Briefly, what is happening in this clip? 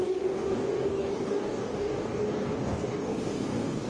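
Metro trains moving through an underground station.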